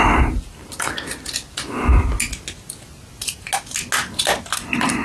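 Light clicks and rattles of plastic-sleepered TT120 model railway track pieces being handled as the elastic bands holding the bundles are pulled off, with a soft thump about one and a half seconds in and a quick run of clicks past the middle.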